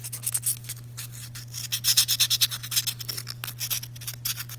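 Fine sandpaper rubbed by hand against the edges of a metal ring's shank in quick short strokes, a dry scratching that is busiest in the middle, over a steady low hum.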